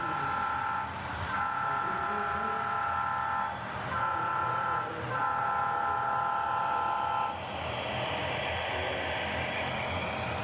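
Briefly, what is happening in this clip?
Model diesel locomotive sound system blowing a multi-chime air horn: short chords early on.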